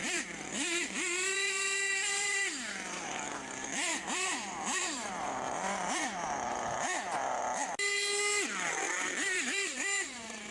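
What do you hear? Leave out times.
HPI Savage X 4.6 nitro RC monster truck's small two-stroke nitro engine revving up and down over and over as the truck is driven, pitch rising and falling with the throttle.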